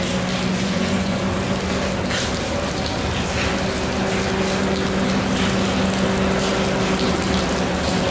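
Distant diesel locomotive running as it approaches: a steady low hum under an even hiss with faint crackles.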